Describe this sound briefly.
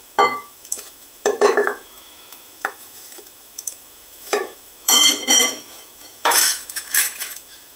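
Kitchen utensils and dishes clinking and tapping in scattered short knocks, a few with a brief metallic ring.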